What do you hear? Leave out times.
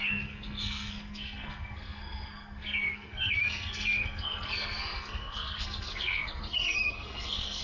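Songbirds singing in a dense, overlapping chorus of short chirps and trills, over a steady low hum.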